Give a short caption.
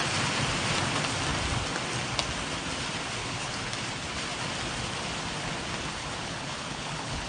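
Rain falling steadily in a short summer shower, an even hiss.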